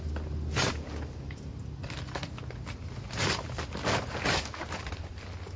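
A knife slitting open a bag of lump charcoal and the bag being pulled and torn: a few short crinkling tears, the loudest cluster about three and a half to four and a half seconds in.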